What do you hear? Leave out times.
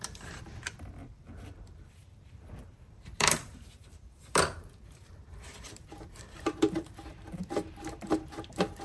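Irregular clicks, taps and knocks of hand tools and engine parts being handled while Torx screws are undone to free a coolant flange under the intake manifold.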